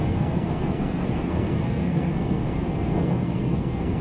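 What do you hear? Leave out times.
Kobe Municipal Subway 6000 series electric train running at speed through a tunnel, heard from inside the car as a steady, loud rumble of wheels on rail.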